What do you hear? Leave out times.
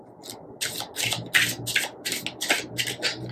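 A deck of tarot cards being shuffled by hand.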